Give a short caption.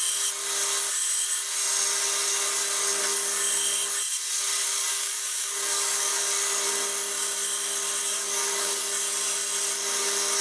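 A 2x72 belt grinder running, with the steel tang of a tool forged from a ball-bearing race held against the belt: a steady loud grinding hiss over the motor's hum.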